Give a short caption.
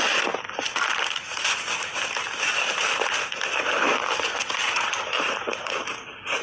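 Close-miked crunching and chewing of big bites of frozen shaved ice coated in milk powder.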